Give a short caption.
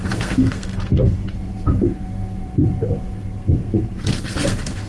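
A bag crinkles as batter mix is shaken out over cut potato fries on a paper plate. Fingers tossing the fries make soft, uneven knocks. A steady low hum runs underneath.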